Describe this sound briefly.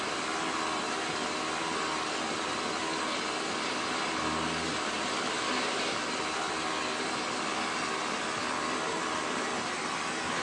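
Vapor Honing Technologies Weekend Warrior wet-blast cabinet in use.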